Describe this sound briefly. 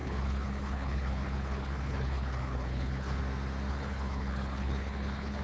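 Off-road vehicle's engine running steadily at low revs while crawling up a rocky dirt trail.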